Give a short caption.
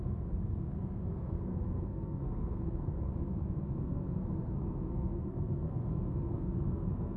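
Steady road and engine noise inside a car's cabin while driving at highway speed, mostly a low rumble.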